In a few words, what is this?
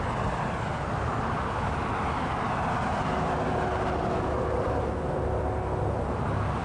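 traffic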